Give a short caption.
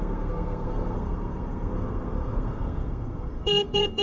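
Road traffic and a vehicle engine running.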